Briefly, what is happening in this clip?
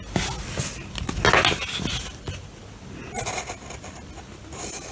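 Pencil scratching across paper in short strokes drawn along a plastic ruler, with the ruler and paper shifting on the table.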